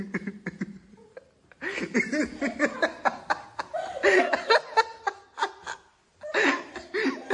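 Hearty laughter in repeated bursts, with short lulls about half a second in and again about five and a half seconds in.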